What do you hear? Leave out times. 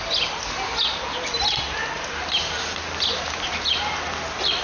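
A small bird calling over and over.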